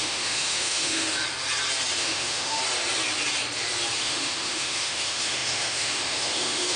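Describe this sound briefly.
Power tool scrubbing the steel surface of a scrap-metal sculpture: a steady, loud abrasive rubbing, with a motor tone underneath that wavers up and down in pitch as the tool is worked over the metal.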